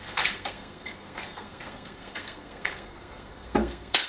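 Light rustles and taps of paper and a book being handled on a table, then a heavy thump near the end followed by two sharp knocks.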